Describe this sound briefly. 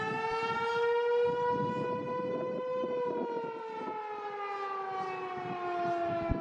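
American Signal T-128 eight-port rotating siren sounding a short test blast.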